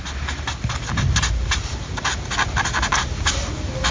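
Pen writing on paper: faint scratching in many short, uneven strokes.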